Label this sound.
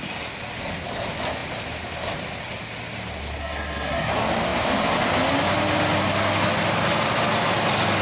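dump truck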